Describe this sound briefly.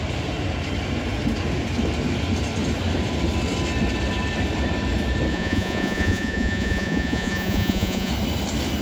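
Freight train flatcars rolling past close by: a steady rumble of steel wheels on rail with a clickety-clack of wheels over the rail joints.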